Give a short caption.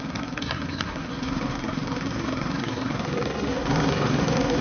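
Small electric motor driving a miniature sugarcane juice press, running with a steady hum.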